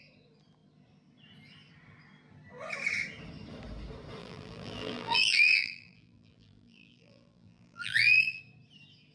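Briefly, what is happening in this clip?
Black-capped lory calling.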